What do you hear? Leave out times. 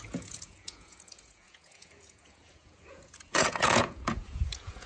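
Water splashing and sloshing in a plastic tub in irregular bursts as small die-cast toy cars are dipped and moved about in it, with a couple of short, sharper splashes.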